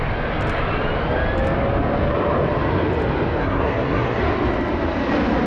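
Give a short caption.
Airbus A330 MRTT Phoenix's two Rolls-Royce Trent 700 turbofans during a slow, gear-down low pass.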